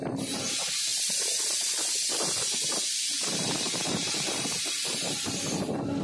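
Compressed air hissing loudly from the air brake system in the cab of a Pakistan Railways RGE-20 diesel locomotive, starting about half a second in and cutting off about five and a half seconds in. The locomotive's diesel engine drones steadily underneath.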